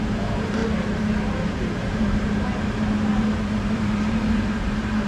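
Steady machine hum: one constant low drone that does not change in pitch, over a low rumble.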